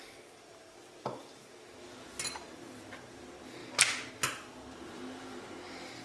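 Wooden rolling pin working paratha dough thin on a hard countertop, with a handful of sharp knocks and clinks, the loudest about three and a half seconds in.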